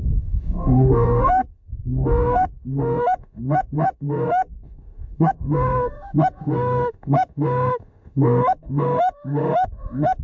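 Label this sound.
goose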